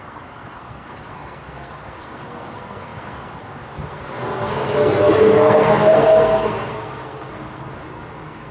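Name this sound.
vehicle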